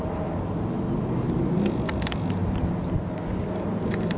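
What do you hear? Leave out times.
Avid Flyer light aircraft's propeller engine droning steadily as it flies overhead.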